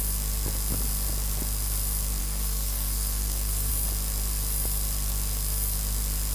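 Steady low electrical hum with an even hiss over it and a few faint clicks, from a blank stretch of an old videotape transfer.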